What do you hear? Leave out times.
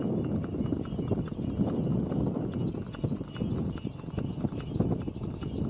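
Steady clip-clop of a horse's hooves as it trots on a road pulling a light two-wheeled cart.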